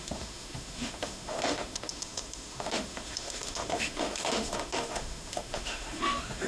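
Maltese puppies scampering and playing on a hard plastic pen floor: a quick, irregular run of sharp clicks and taps from their claws and paws, thickest in the middle, with a brief squeak near the end.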